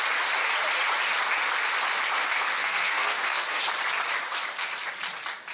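Audience applauding: many hands clapping in a dense, steady patter that thins out and fades near the end.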